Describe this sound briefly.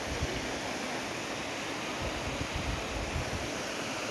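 Steady rushing noise of wind blowing across the phone's microphone.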